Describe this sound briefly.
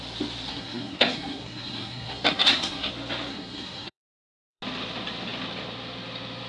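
Crawler excavator's diesel engine running steadily, with frequent metallic clanks and knocks from the bucket and arm as it digs out a drainage ditch.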